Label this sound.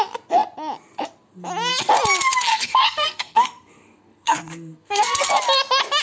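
baby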